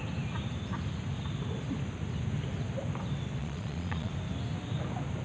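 Outdoor ambience of insects and birds: short chirps and calls scattered through, over a steady low rumble.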